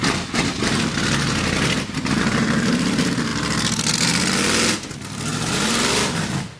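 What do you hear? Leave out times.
Lifted off-road truck's engine revving hard, its pitch rising and falling as it accelerates across dirt and climbs a small hill.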